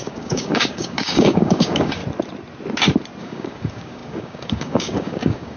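Irregular metallic clicks, knocks and rattles from an FAL rifle being handled and taken apart by hand.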